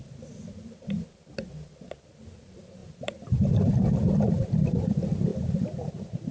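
Scuba diver's exhaled bubbles from a regulator bubbling past the camera underwater: a loud, low bubbling that starts about three and a half seconds in and lasts some three seconds. A few faint clicks come before it.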